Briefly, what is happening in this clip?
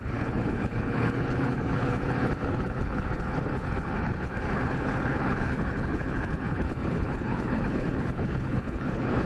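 Kawasaki Z1000 inline-four engine running under steady throttle at highway speed through its exhaust, heard from the rider's seat with air rushing past.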